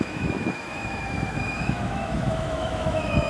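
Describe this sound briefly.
521-series electric train braking to a stop alongside a station platform.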